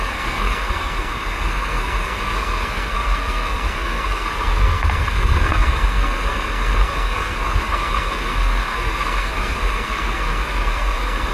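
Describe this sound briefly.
Steady rush of the flooded Sandusky River's whitewater rapids.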